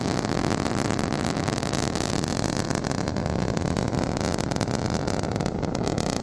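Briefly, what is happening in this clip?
Nuri (KSLV-II) rocket's first stage, its four clustered kerosene and liquid-oxygen engines, firing at liftoff and in the climb.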